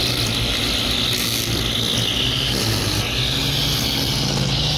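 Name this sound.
grass trimmer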